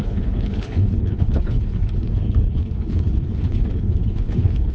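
Road noise heard inside a car driving on a wet road in the rain: a steady low rumble of engine and tyres on wet pavement, with scattered light ticks of rain on the car.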